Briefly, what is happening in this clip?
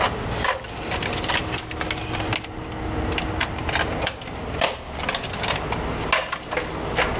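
Irregular clicks and light knocks over a steady hiss.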